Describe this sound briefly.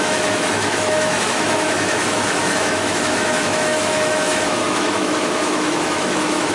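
Olive oil mill machinery running steadily.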